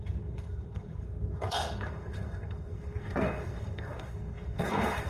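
Three short handling knocks and rustles, about one and a half, three and four and a half seconds in, from gloved hands and a can of PVC cement against plastic pipe, over quiet room tone.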